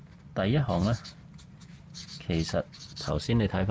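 A felt-tip whiteboard marker scratching across paper as short letters are written, with a voice speaking in short phrases in between, the voice louder than the pen.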